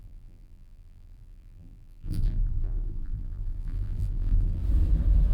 lippstadt, lippischer hof, elevator - lippstadt, lippischer hof, elevator 02
the fascinating and spooky sound of a hotel elevator driving up
soundmap nrw - social ambiences and topographic field recordings